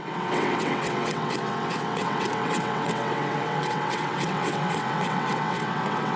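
Serrated kitchen knife slicing through an onion on a granite countertop: short crisp cutting strokes and taps, about three a second, over a steady hum.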